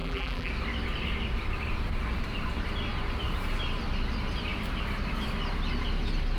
後壁湖門市, Hengchun Township - Morning at the convenience store
Morning at the convenience store, traffic sound, Bird cry, Dog barking
Hengchun Township, Pingtung County, Taiwan, 23 April 2018